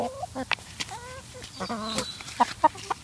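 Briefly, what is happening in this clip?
Several chickens clucking and giving short, rising calls while they forage, over many sharp clicks of beaks pecking at the ground.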